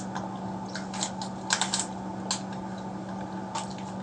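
Light, irregular clicks and taps of small plastic toy pieces being handled and fitted together, from a Kinder Surprise capsule toy, over a faint steady hum.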